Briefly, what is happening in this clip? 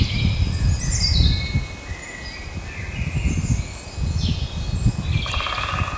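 Woodland songbirds singing and chirping.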